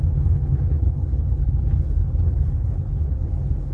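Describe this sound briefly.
Steady low rumble of a moving road vehicle, with faint steady tones above it and a few light clicks.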